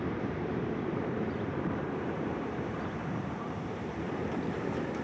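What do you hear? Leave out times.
Freight train of gondola cars rolling away, a steady rumbling noise that slowly fades as the last cars recede.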